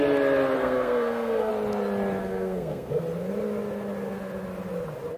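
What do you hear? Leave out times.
2010 Yamaha YZF-R6 sport bike with an Akrapovič megaphone exhaust accelerating hard away after passing, its inline-four revving up through the gears.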